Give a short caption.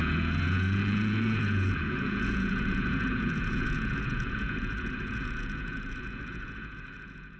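Motorcycle engine heard from a camera on the bike, with steady wind rush on the microphone.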